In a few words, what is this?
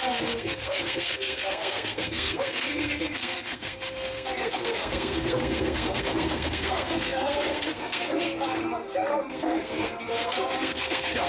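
paint on canvas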